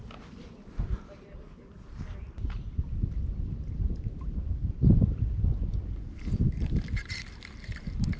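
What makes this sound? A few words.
fish splash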